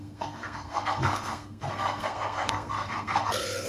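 Water starts pouring into a plastic blender jar onto fresh gotu kola leaves about three and a half seconds in, a steady splashing pour. Before it come two stretches of soft hissing noise.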